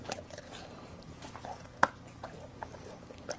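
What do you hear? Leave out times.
A dog crunching carrot pieces: irregular sharp crunches and chewing clicks.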